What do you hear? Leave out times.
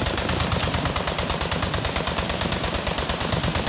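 Machine guns firing fully automatic in a continuous barrage, bursts overlapping one another without a break.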